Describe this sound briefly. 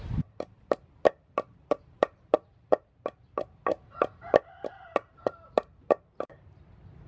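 Wooden pestle pounding red chilies in a wooden mortar.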